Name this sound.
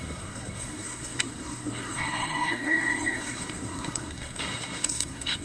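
rooster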